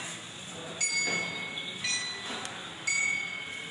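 Metal temple bell struck three times, about once a second, each strike ringing on in several clear tones.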